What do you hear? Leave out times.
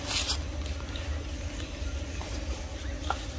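Outdoor background noise: a steady low rumble and a faint steady hum.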